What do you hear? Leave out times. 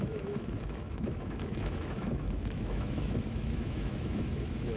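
Heavy rain beating on a car's roof and windshield, heard from inside the moving car over a steady low rumble.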